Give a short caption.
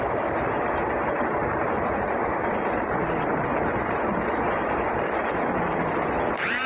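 Heavy rain drumming steadily on a Mitsubishi L300 van's roof and windows, heard from inside the cab over engine and road noise as the van drives.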